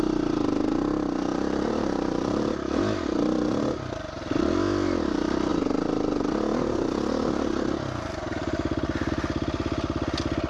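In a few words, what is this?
dirt bike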